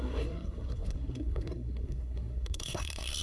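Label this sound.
fishing reel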